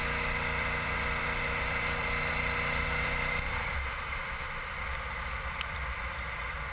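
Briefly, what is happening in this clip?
Sport motorcycle's engine running at speed on a race track, heard from a camera low on the fairing with wind rushing past. The pitch shifts gently with the throttle.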